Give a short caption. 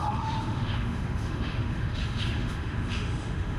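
Outdoor animal calls: small birds chirping throughout.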